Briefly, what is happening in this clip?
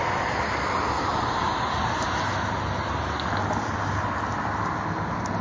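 Street traffic noise, a steady wash of passing vehicles.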